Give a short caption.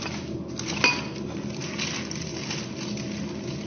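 Aluminium foil crinkling and crackling as it is handled, pressed and crimped over a baking dish.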